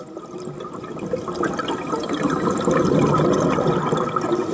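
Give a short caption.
Scuba diver breathing through a regulator underwater.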